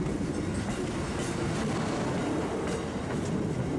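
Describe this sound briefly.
Amtrak Superliner bilevel passenger cars rolling past close by as the train pulls out, a steady rumble of wheels on rail with clicks over the joints.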